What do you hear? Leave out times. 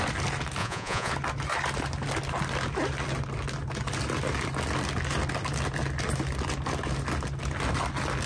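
Plastic courier mailer bag crinkling and rustling in a dense, irregular crackle as it is pulled open by hand and the contents are drawn out.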